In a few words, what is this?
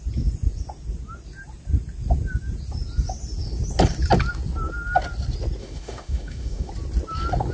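whistling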